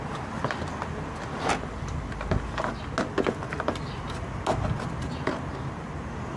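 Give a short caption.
Metal hand scoop digging into potting soil in a plastic basin and tipping it into a plastic pot, with irregular scrapes, knocks and clicks of the scoop against soil and plastic.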